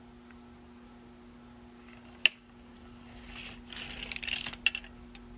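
Vintage Gearhart circular sock machine worked by hand: a sharp metal click about two seconds in, then a spell of light clicking and rattling from the steel needles and cylinder, over a steady low hum.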